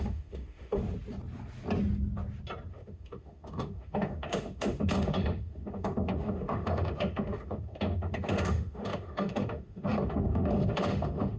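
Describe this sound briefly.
Socket ratchet clicking as the deck lid's hinge bolts are run down.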